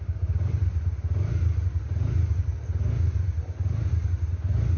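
Honda CB150R's single-cylinder engine running steadily while being warmed up.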